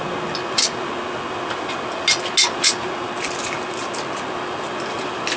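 A few short, sharp clicks and ticks from wires and small plastic cable connectors being handled, the loudest a quick run of three about two to two and a half seconds in, over faint room hiss.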